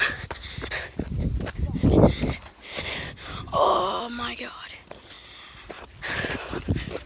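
Hushed, indistinct voices and whispering, over crunching and rustling from someone walking across loose dirt and rock with a handheld phone.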